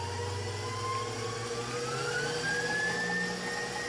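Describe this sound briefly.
KitchenAid stand mixer with a wire whisk beating eggs and sugar.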